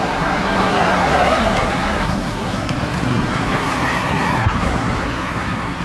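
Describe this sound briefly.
Cars passing on a road, their tyre and engine noise swelling and fading several times over a steady traffic background.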